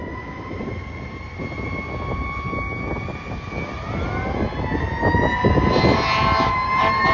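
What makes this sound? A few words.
fire truck siren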